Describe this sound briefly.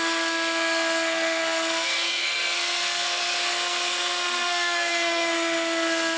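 Spindle motor of a homemade CNC router running with a steady pitched whine while its bit mills a groove in a wooden board, over the hiss of the cut; the pitch shifts slightly a few times as the cutting load changes.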